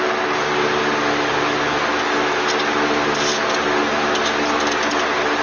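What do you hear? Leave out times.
A wrench clicking against a bolt as the bolts of an A/C-delete pulley bracket are tightened.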